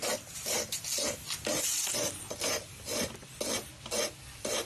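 An engine valve coated in grinding compound, gripped with pliers and twisted back and forth against its seat in the cylinder head of a Super Kama 12 HP diesel. It makes a gritty rasping about three strokes a second. This is hand-lapping the valve so that it seats and seals again.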